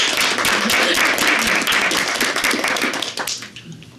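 A small audience clapping, a dense patter of hand claps that thins and dies away near the end.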